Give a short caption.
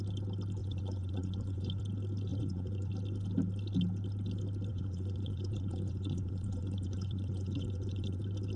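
Aquarium water heard from inside the tank: a steady low hum from the tank equipment under a continuous wash of moving, bubbling water.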